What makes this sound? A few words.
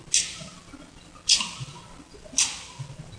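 computer mouse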